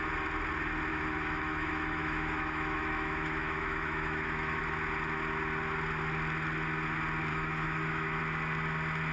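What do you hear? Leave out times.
A single-engine light aircraft's piston engine and propeller running steadily in flight, heard from inside the cockpit, with air rushing past the cabin.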